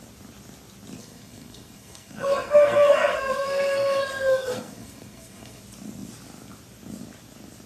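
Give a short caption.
Kitten purring softly while being stroked.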